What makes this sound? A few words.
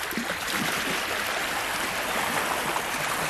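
lake waves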